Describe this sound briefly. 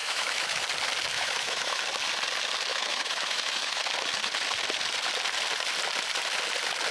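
Water from a pond-aeration pump jet falling back into an open hole in the pond ice, a steady splashing on the water surface that churns it to keep it oxygenated under the ice.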